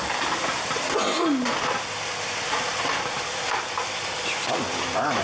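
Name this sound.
frying pan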